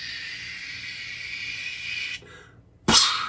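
A person blowing a long, steady breathy hiss into cupped hands for about two and a half seconds. Near the end comes a single sudden burst, louder than the hiss, which dies away within about half a second.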